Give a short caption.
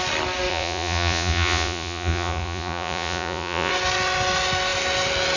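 SAB Goblin 500 electric RC helicopter in flight: a steady whine from the motor and drive gears, with the rotor blades swishing and the sound sweeping and swelling as it manoeuvres.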